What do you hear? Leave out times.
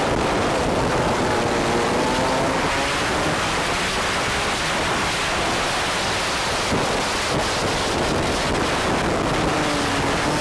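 Rotax DD2 kart's 125 cc two-stroke engine running at speed, its pitch rising and falling again and again as the driver accelerates and lifts. Heavy wind noise on the microphone.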